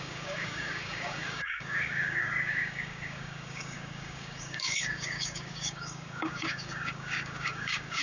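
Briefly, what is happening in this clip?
Short, sharp clicks and knocks of green bamboo being handled, as a bamboo stick is fitted into a hole cut in a bamboo tube.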